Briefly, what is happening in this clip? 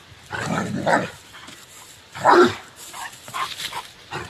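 Great Dane barking in short bursts while play-fighting with a pygmy billy goat.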